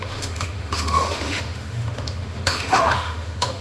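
Metal spoon stirring lobster pieces through thick masala in an aluminium kadhai, scraping and clinking against the pan at irregular moments. The loudest scrape comes near the end.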